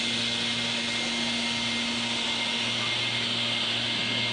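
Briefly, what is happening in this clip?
Small motor running steadily at high speed: a loud rushing noise over a steady hum.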